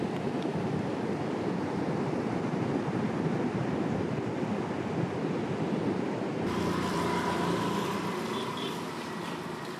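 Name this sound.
ambience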